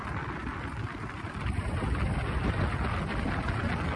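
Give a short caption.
Bass boat running across the lake under outboard power: a loud, steady rushing drone of engine and water noise that starts abruptly.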